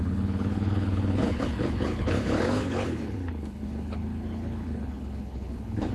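ATV engine running steadily, with a noisier, rattling stretch about one and a half seconds in and again near the end.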